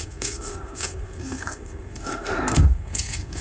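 Trading cards being slid one over another in the hand as a pack is flipped through: soft, quick swishes and small ticks, with one louder thump about two and a half seconds in.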